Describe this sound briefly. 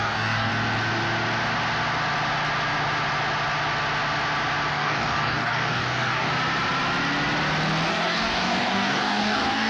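A 2004.5 Chevy Silverado's LLY Duramax 6.6 L turbodiesel V8 running loud on a chassis dyno, with a whine over the engine note. Its pitch sags early on, holds.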